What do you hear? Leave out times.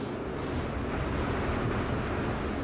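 Hands spreading and smoothing a damp salt crust over whole pike on a baking tray, a steady rough rubbing and scraping of coarse wet salt.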